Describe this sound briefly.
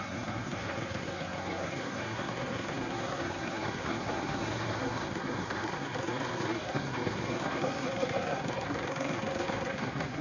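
Electric scroll saw running, its blade cutting a curved piece out of a small wooden block, a loud steady mechanical buzz.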